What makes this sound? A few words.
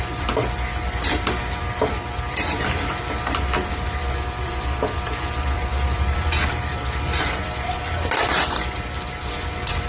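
spatula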